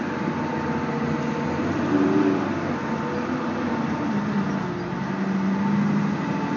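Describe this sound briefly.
A vehicle engine heard from inside the cabin while driving a wet road, over a steady hiss of tyres and rain. The engine note holds steady.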